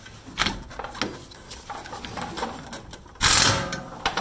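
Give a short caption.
Pneumatic impact wrench hammering on a front hub-to-knuckle bolt: one short burst.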